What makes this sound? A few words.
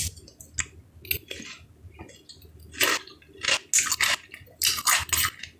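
chewing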